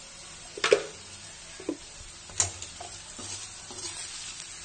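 Sliced okra frying in spiced oil in a steel kadhai with a faint steady sizzle, stirred with a perforated steel spatula that scrapes and clinks against the pan a few times, loudest about a second in.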